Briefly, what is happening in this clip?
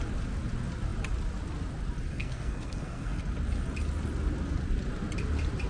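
Road traffic heard from a cycle path beside the road, over a steady low rumble.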